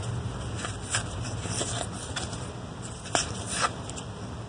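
1991 Traks trading cards being flipped through by hand: faint slides of card stock with a few soft clicks.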